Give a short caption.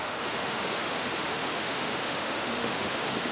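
Steady rush of a small waterfall and creek water.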